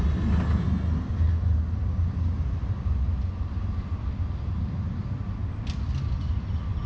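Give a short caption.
Tram running through the stop: a steady low rumble of the tram.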